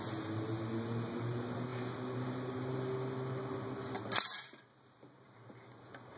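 Handling of a cut-off tin can lid and can opener: a low steady hum, then a sharp metallic click about four seconds in. Right after the click the sound drops away abruptly.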